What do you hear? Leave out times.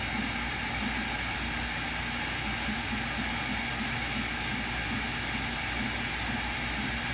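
CNC router spindle running steadily at speed while drilling holes in a copper-clad circuit board.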